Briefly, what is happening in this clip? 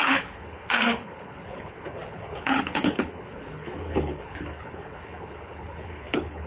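Plastic pop tubes being stretched and squeezed by hand.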